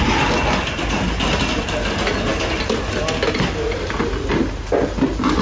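Clay tagine lids knocking and scraping on their earthenware bases as they are lifted and set back, a run of irregular clatter that grows busier about halfway through.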